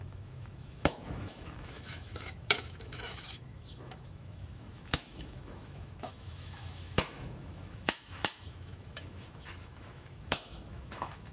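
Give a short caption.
Hand hammer striking a red-hot leaf-spring steel machete blade on a steel post anvil.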